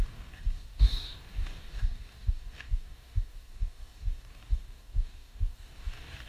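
Handling noise on a handheld phone's microphone: dull low thumps about twice a second, with a brief rustle about a second in.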